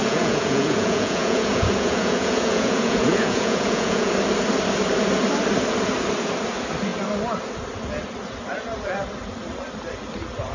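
Honeybees of a freshly hived swarm buzzing en masse at the hive entrance, a dense steady hum that grows quieter about two-thirds of the way through.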